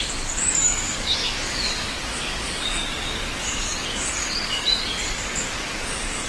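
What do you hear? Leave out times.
Small birds chirping in quick high clusters, on and off, over a faint steady hiss.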